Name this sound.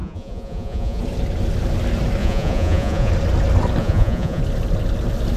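boat engine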